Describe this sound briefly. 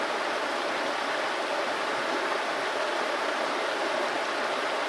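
Small river rushing steadily over a shallow rocky riffle, an even, unbroken water noise.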